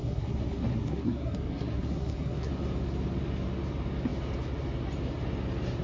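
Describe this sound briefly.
Cabin sound of a SVARZ 6235 trolleybus on the move: a steady hum of several held low tones from the electric drive, over road and tyre rumble.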